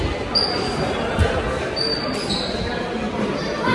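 A few dull thumps, with two brief high-pitched squeaks, over a murmur of background voices in a large room.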